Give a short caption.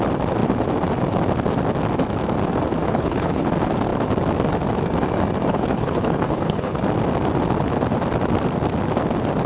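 Steady rush of wind on the microphone of a flexwing microlight trike in cruising flight, blended with the constant drone of its pusher engine and propeller. The noise stays even throughout, with no change in pitch or level.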